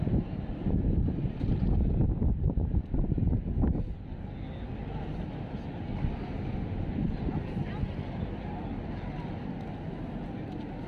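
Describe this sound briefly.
Crowd of pedestrians talking and walking all around, a steady street hubbub of many voices.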